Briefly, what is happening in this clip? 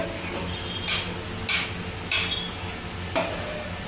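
Kitchen work noise from making gazak: steel pans and utensils being stirred and knocked.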